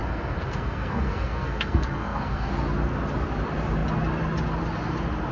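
Steady low rumbling background noise heard while riding an open aerial gondola car, with a faint low hum joining about halfway through and a soft click about two seconds in.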